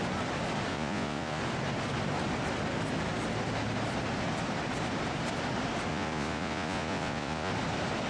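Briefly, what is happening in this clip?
Steady roar of Niagara Falls and the churning river at its foot: a dense, even rush of falling and crashing water.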